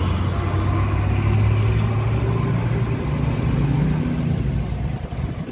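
Isuzu FTR truck's diesel engine running as the truck rolls slowly forward. Its note rises a little about two and a half to three and a half seconds in, then eases off.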